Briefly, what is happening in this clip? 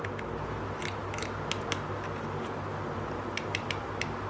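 Light, scattered clicks of small plastic toy pieces knocking together as a toy tool stand is handled, over a steady low hum.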